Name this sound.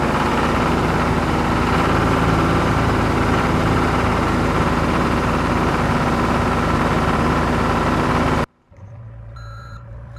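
tractor engine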